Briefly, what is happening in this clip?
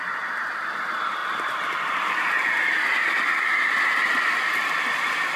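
1/32-scale model Class 22 locomotive running on track, its twin Maxon motors with ABC gearboxes and Delrin chain drive giving a steady whir as it pulls a train of brass carriages.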